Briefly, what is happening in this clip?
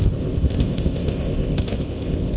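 Nissan GU Patrol with the TB45 petrol straight-six driving steadily along a dirt track, heard from a camera mounted outside on the vehicle: a steady low rumble of engine and tyres with wind buffeting the microphone.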